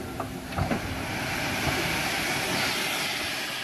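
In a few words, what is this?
steam locomotive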